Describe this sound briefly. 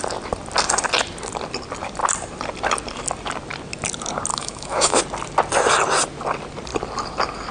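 Close-miked eating of birria tacos: crunchy bites into the fried tortillas and chewing, with many short crackles throughout and a few louder bites.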